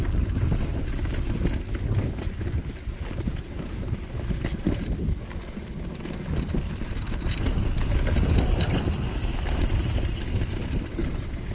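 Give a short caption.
Mountain bike riding down a leaf-covered forest dirt trail: a steady rumble of wind over the camera microphone and tyres rolling over the bumpy ground, with scattered clicks and knocks from the bike rattling.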